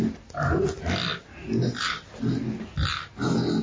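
Pig grunting in a quick series, about two short grunts a second, during mating.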